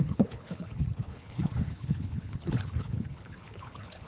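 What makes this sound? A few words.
wind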